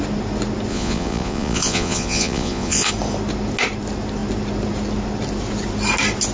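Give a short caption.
Metal fork and spoon clinking and scraping against a ceramic plate, in scattered sharp clicks, over a steady low hum.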